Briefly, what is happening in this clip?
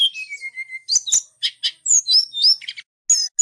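Male hill blue flycatcher (sulingan gunung) singing a fast, varied run of high whistled phrases and warbles, with short breaks between phrases.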